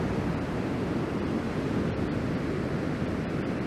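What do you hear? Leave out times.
Steady rush of ocean surf: waves breaking and whitewater washing up onto a sand beach.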